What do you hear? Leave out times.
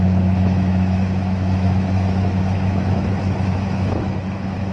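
Kubota DC70 rice combine harvester running steadily as it cuts rice.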